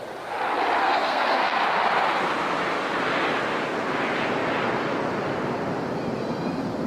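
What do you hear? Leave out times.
Formation of F-16 Fighting Falcon fighter jets flying past overhead.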